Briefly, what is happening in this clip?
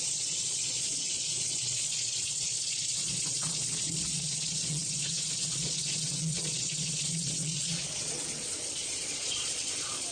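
Kitchen tap running a steady stream of cold water into a steel bowl of steamed broccoli florets in a sink, rinsing them.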